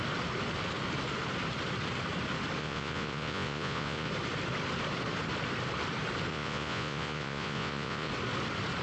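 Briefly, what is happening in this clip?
Steady rushing of river water pouring over a small rocky cascade.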